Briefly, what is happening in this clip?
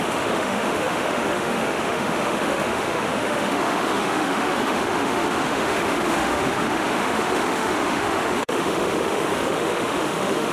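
Shallow rocky river rushing steadily over stones in small rapids.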